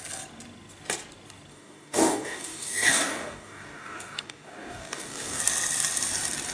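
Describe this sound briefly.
Granular bonsai substrate, a 70-30 mix of akadama and kiryu grit, being poured and scooped into a pot. It makes irregular gritty rattling pours with short pauses and small clicks between.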